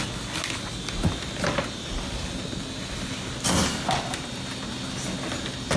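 Tissue paper and a cardboard gift box being handled: a few short rustles and scrapes, the loudest about three and a half seconds in, with quiet between.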